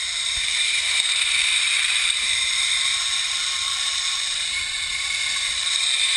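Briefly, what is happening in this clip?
Zip-line trolley pulleys running along a steel cable. First a few small clicks of clip and carabiner gear.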